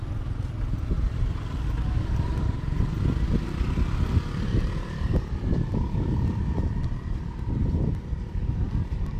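Wind buffeting the microphone in uneven gusts, with a faint steady engine whine underneath from about one and a half seconds in.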